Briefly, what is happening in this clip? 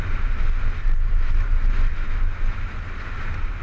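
Wind buffeting the microphone of a mountain bike's camera with the steady rumble of the tyres rolling fast over a dirt trail, a continuous noisy rush without distinct events.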